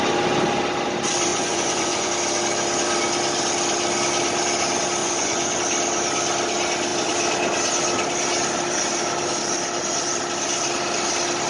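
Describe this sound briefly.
A tractor engine runs steadily at working speed, powering a circular sawmill during a test run, with an even whine and a hiss laid over it for the first two-thirds.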